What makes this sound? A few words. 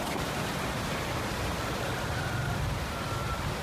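background noise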